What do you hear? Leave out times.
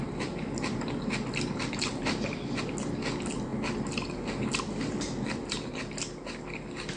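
Close-up chewing of a mouthful of crunchy coleslaw and rice: many small crisp crunches and clicks in quick succession, over a steady low hum.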